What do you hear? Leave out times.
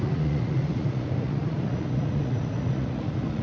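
São Paulo Metro Frota K train (K08) pulling into the station along the platform, a steady low rumble of wheels on rail.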